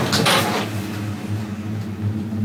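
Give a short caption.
Inside a Poma detachable gondola cabin running on the cable: a steady low hum.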